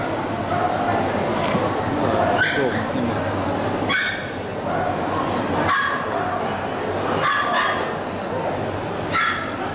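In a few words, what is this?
dog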